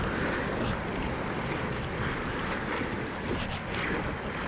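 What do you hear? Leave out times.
Rushing whitewater of a river rapid, heard from a kayak running it, with wind buffeting the microphone.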